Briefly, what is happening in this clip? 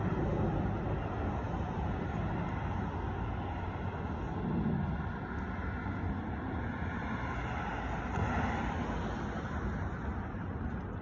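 Steady background road traffic, a low even rumble of passing cars, with a few louder vehicles swelling past and fading now and then.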